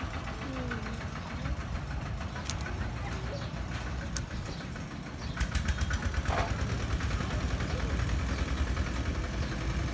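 Single-cylinder diesel engine of a Kubota two-wheel walking tractor running with a steady low chugging, getting louder about halfway through.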